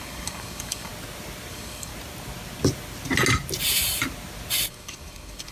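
Metal tweezers clicking and clattering against a workbench and circuit board as they are put down: a single sharp click about two and a half seconds in, a quick cluster of louder clicks just after, then two brief scraping hisses.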